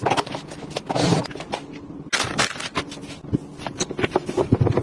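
Makeup bottles, tubes and containers being picked up and set down on a vanity desk: a quick run of clicks, taps and clatters, with rubbing on the desktop as it is wiped.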